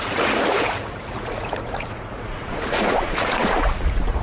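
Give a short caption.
Baltic Sea waves breaking on a beach.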